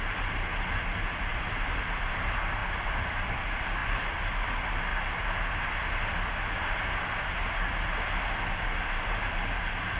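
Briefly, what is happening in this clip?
Steady running noise of a moving passenger train, the wheels rumbling on the rails, heard from inside the carriage.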